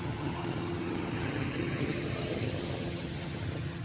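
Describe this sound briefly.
Transport for Wales Class 175 diesel multiple unit pulling away and passing close by, its underfloor Cummins diesel engines running under load with a steady deep drone. A thin high whine runs over it.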